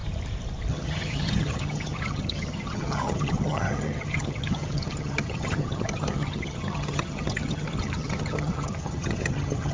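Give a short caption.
Water lapping and trickling around a kayak while a fish is fought on rod and reel.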